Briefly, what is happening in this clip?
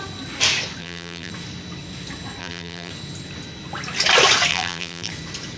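Water running from a hose into a tarpaulin pond of lele dumbo catfish, a steady hiss, with splashes at the surface several times.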